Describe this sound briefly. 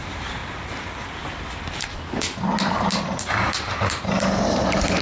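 Bulldog growling in two stretches as it tugs on a stick gripped in its jaws.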